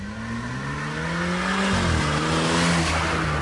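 BMW 320i with an aftermarket valved exhaust driving past under acceleration: the engine note climbs in pitch, then drops as the car goes by, loudest about three seconds in with a rush of tyre noise.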